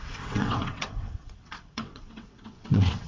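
A few sharp clicks and knocks with low rustling between them, then a man saying "No" near the end.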